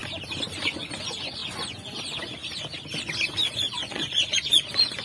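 A flock of young domestic chicks peeping continuously, many short high falling peeps overlapping. The peeping gets louder about four seconds in as a chick is caught by hand, with a brief sharp burst near the end.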